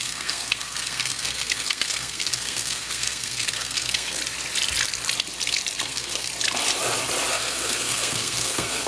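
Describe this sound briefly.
Kitchen tap water running through a fine-mesh strainer and splashing into the sink, rinsing out blended smoothie pulp.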